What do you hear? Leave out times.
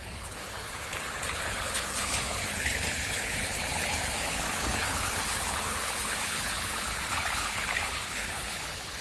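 A van driving past over wet paving.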